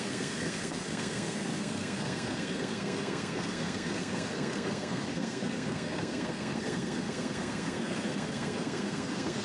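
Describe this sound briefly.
Freight train of open-top hopper cars rolling past at close range: steel wheels on the rails making a steady, unbroken rumble and clatter.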